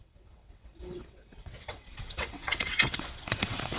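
Handling noise on a phone's microphone: faint rustling with a run of small clicks and taps that builds up over the last two seconds.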